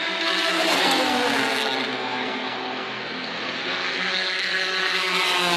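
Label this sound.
race car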